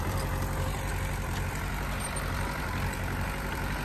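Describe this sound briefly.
Diesel engine of heavy earth-moving machinery running steadily at low revs.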